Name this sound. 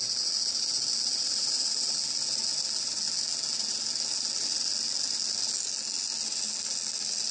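hiss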